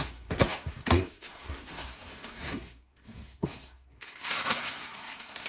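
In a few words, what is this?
cardboard box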